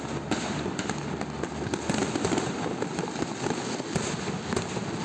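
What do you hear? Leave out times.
Fireworks display going off, a dense crackle of many quick pops and bangs from fountains and aerial bursts, with no break.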